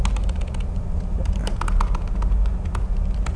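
Laptop keyboard being typed on: a dozen or so short, irregular key clicks, some in quick clusters, over a low steady room hum.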